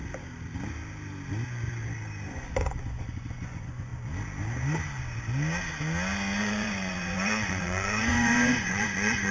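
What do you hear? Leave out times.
Polaris snowmobile engine revving up and down while riding through deep powder, its pitch rising and falling again and again.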